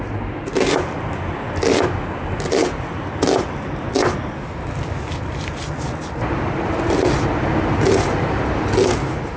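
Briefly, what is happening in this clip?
Chef's knife chopping and dicing an onion on a wooden cutting board: irregular sharp knocks of the blade striking the board, with soft slicing scrapes between them.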